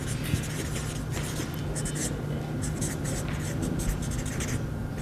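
Marker pen writing on a paper flip chart: a run of quick, irregular scratchy strokes.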